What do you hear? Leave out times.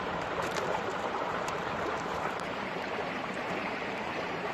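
Shallow rocky stream flowing and babbling steadily, with a few faint clicks scattered through it.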